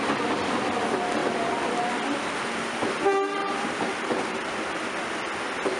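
Passenger coaches running past at speed through heavy rain: a steady rush of wheel and rain noise, with one short train horn toot about halfway through.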